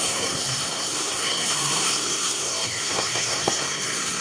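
Russell Hobbs electric mini chopper running, its blades chopping green chillies, tomatoes and ginger. The motor hum runs steadily and dips briefly in pitch about a second in.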